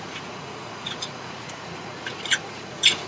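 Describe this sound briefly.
Irregular light clicks and clinks as the sheet-metal heat shield on a Honda Odyssey's catalytic converter is handled and worked back into place.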